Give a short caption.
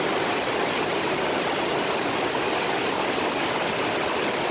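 Shallow rocky forest stream rushing over stones and down a small cascade.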